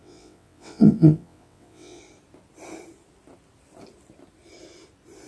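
A person's voice making two short wordless sounds about half a second in, then soft breathing close to the microphone.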